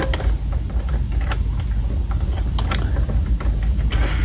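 Scattered light clicks and taps of bolts and parts being handled during reassembly of the truck's front end. A few come at irregular intervals, with a small cluster near the end, over a low steady rumble.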